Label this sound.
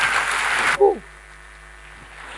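applause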